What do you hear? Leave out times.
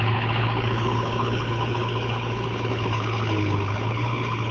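JCB 3DX backhoe loader's diesel engine running steadily as the machine pushes loose soil with its front loader bucket.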